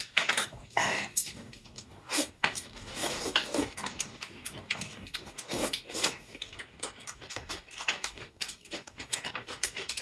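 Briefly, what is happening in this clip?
Close-up eating sounds: noodles being slurped and food chewed with wet smacking, in quick irregular bursts.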